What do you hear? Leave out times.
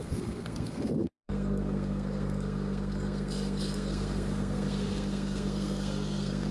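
Light rain pattering on wet ground and a muddy pool, in several short segments split by abrupt cuts, with a steady low hum underneath.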